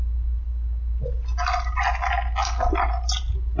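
Fountain lemonade sipped through a plastic straw from a paper cup: a couple of seconds of sucking and slurping mouth noise.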